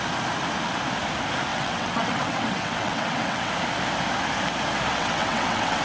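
Shallow, rocky mountain stream running steadily, an even rush of water.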